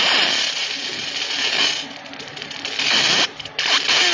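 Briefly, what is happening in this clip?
Raycus fiber laser marking machine engraving black into aluminum: a steady crackling hiss with gliding whines that sweep up and down as the beam traces the design, breaking off briefly a few times.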